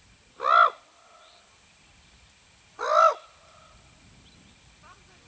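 Red-crowned crane giving two loud calls about two and a half seconds apart, each a short note that rises and falls in pitch.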